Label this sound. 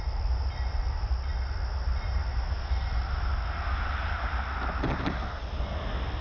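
train horn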